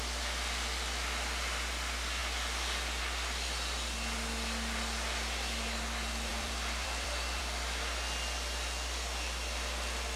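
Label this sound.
machinery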